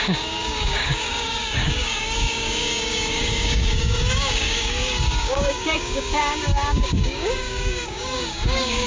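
Quadcopter drone propellers whining steadily in a hover, the pitch wavering as the motors correct, with wind rumbling on the microphone.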